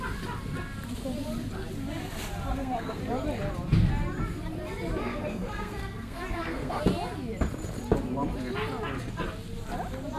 stolzembourg, old copper mine, tourist group
A group of dutch tourist exit the tunnel after a mine excursion. The sound of the plastic protection covers that they wear and their voices commenting the trip.
Stolzemburg, alte Kupfermine, Touristengruppe
Eine Gruppe von niederländischen Touristen verlässt den Tunnel nach einer Minenexkursion. Das Geräusch des Plastik-Schutzes, den sie tragen, und ihre Stimmen, die den Ausflug kommentieren.
Stolzemburg, ancienne mine de cuivre, groupe de touristes
Un groupe de touristes hollandais sort du tunnel après une excursion dans la mine. Le bruit des vêtements de protection en plastique qu’ils portent et leurs voix commentant la visite.
Project - Klangraum Our - topographic field recordings, sound objects and social ambiences
Stolzembourg, Luxembourg, 9 August 2011, 23:00